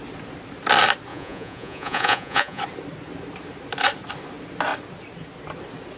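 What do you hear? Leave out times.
Kitchen knife chopping red onions on a plastic cutting board: sharp, irregular knocks of the blade striking the board, a few quick strokes at a time.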